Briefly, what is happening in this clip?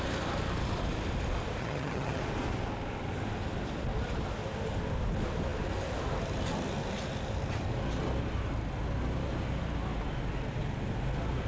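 Motorcycle on the move: a steady low engine rumble and road noise, with street traffic around it.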